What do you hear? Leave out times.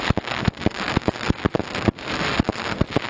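Aerial fireworks shells bursting overhead.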